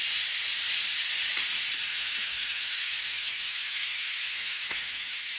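A loud, steady hiss that starts and stops abruptly.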